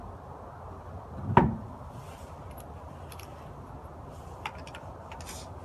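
Lug wrench working the wheel nuts on a car wheel: a few faint metallic clicks, with one loud thump about one and a half seconds in.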